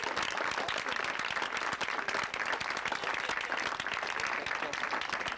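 A crowd applauding: many hands clapping at once, a dense, steady patter.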